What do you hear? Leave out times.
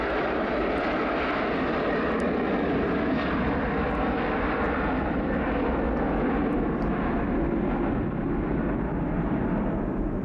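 Boeing 737-700's CFM56-7B turbofan engines spooling up to full takeoff power.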